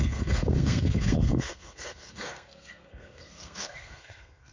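Hand pruning saw cutting back an apple tree limb for top grafting: rasping back-and-forth strokes with a loud low rumble under them. The sawing stops about one and a half seconds in, and a few faint strokes follow.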